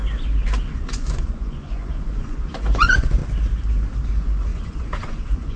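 Birds calling around a bird table: scattered short chirps and a few sharp clicks, with one short rising call about three seconds in, over a steady low rumble.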